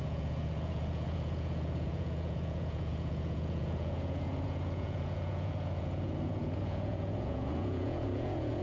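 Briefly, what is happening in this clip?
The small-block V8 crate engine of a 602 Sportsman dirt-track race car, heard from inside the cockpit at racing speed.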